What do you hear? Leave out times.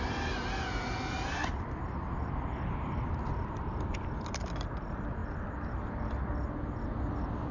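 Small FPV cinewhoop drone (GEPRC CineLog 35) with its motors whining and wavering in pitch as it flies.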